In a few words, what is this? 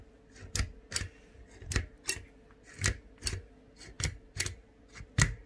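keyboard microswitch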